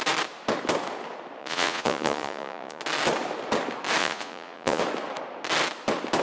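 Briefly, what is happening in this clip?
Lesli 'I Love Mama' compound firework battery firing shot after shot.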